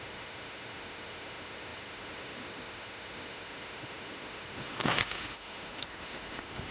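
Steady, even background hiss, then about four and a half seconds in loud rustling and knocking of camera handling noise as the camera is swung around, with a shorter knock a second later.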